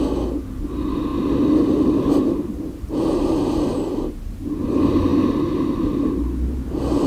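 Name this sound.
breathing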